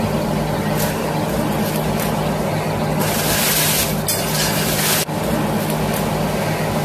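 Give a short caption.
Dried red chillies roasting in a little oil in a large metal kadhai, stirred and tossed with flat spatulas.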